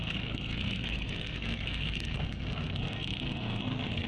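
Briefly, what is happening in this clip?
Subaru Impreza WRC rally car's turbocharged flat-four engine running loudly as the car moves slowly by, with many quick crackles over the steady rumble.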